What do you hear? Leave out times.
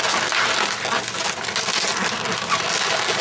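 Inflated latex twisting balloons rubbing and squeaking against each other and the hands as the balloon model is handled and its twisted parts pushed into place: an irregular run of short squeaks and creaks.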